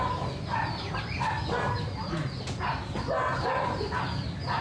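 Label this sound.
duck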